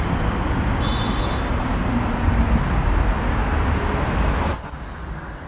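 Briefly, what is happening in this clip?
City road traffic: cars running and passing, a steady hum of engines and tyres.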